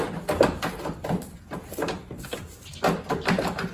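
A car's taillight assembly being pulled and wiggled out of the rear body panel: irregular knocks, clunks and rattles of the housing against the body, with a sharp knock right at the start.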